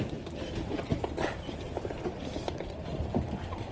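Footsteps of a person walking on asphalt: a string of irregular short knocks and scuffs over a steady outdoor background hiss, with one sharper knock just after the start.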